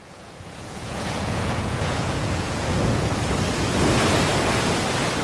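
A rushing, wind-like noise that fades in from silence, swells to its loudest about three and a half seconds in and then eases off a little.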